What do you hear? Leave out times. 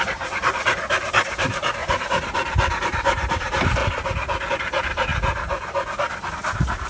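German Shepherd puppies panting from running and play-fighting, with a few dull thumps.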